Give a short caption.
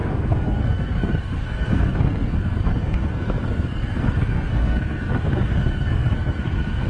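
Wind buffeting the microphone over the steady rumble of a vehicle moving along a road.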